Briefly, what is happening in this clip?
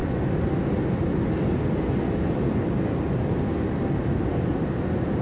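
Steady cabin noise inside a Boeing 787-9 airliner on final approach: engine hum and rushing airflow, with a few faint steady tones running through it.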